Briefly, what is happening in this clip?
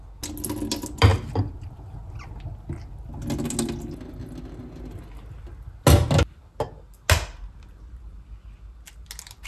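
Kitchen handling sounds of a glass bowl on a countertop.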